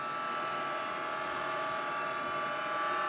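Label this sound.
mixer motor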